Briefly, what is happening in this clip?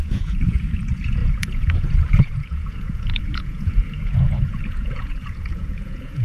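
Water heard through a camera held underwater: a low, muffled rumble of moving water with gurgling and a few brief clicks.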